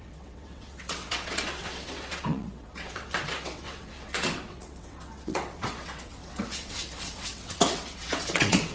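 Several cats' paws scuffing on a wood-look laminate floor: a run of short, quick swishing scrapes, the "sha-sha-shak" sound, starting about half a second in.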